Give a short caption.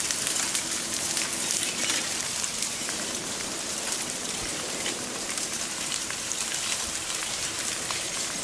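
Advancing Kīlauea ʻaʻā lava flow front crackling and clinking as its cooled, glassy crust breaks and the rubbly blocks tumble forward, giving a steady dense patter like rain. A couple of dull thumps stand out.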